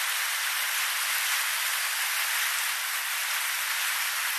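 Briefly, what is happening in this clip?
Steady rush of shallow river rapids running over rocks: an even, unbroken hiss of water.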